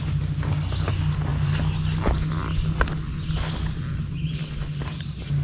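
A dog's footfalls crunching and scuffing through dry fallen leaves as it runs, a quick irregular series of light clicks, over a steady low hum.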